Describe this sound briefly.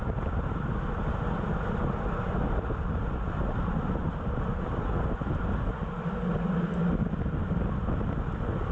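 Steady, loud wind rush on a bike-mounted camera's microphone, with road noise from a road bike ridden at about 25 to 30 mph.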